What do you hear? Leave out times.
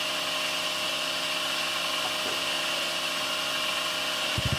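Bench-mounted circular saw on a combination woodworking machine, ripping long wooden boards.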